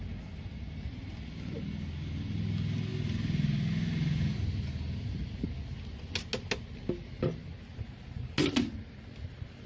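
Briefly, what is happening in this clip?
Clicks and knocks of a TVS thermal printer's ribbon and printhead mechanism being handled by hand.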